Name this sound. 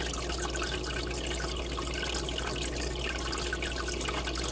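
aquarium bubbles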